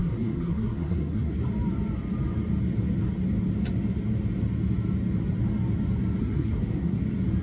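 Steady low drone inside the cabin of a Boeing 777-300ER parked at the gate: the hum of its air supply and running systems. A single short click about three and a half seconds in.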